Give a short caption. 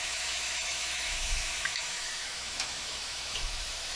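Hot air rework station blowing a steady hiss on a laptop logic board, with a few soft low knocks from handling on the bench.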